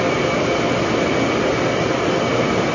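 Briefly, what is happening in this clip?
Corn mill running while grinding corn into grits: a loud, steady machine noise with a constant hum.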